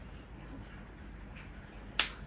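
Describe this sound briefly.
Nail clipper snipping through a cat's claws.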